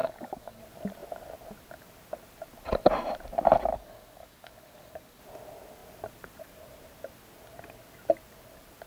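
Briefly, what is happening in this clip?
Underwater sound picked up by a submerged action camera: scattered small ticks and a faint steady hum.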